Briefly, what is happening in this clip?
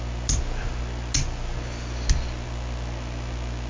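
Casino chips clicking against each other as they are stacked and set down on a craps table layout.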